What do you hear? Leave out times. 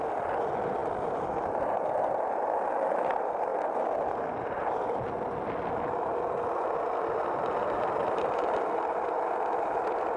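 Skateboard wheels rolling steadily over asphalt, a constant rolling noise with no break.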